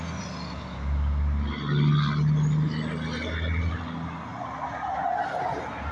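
Semi truck's diesel engine running under load as the rig pulls away, a low drone that is loudest in the first couple of seconds, with road traffic passing close by.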